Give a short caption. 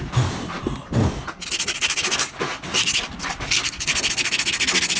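Abrasive paper rubbed hard across the commutator bars of a rewound motor armature: a rapid, gritty scratching.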